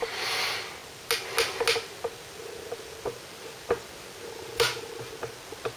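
Handling noise from a handheld camera being tilted: scattered light clicks and taps, about a dozen, the loudest just under five seconds in, after a brief soft rustle at the start.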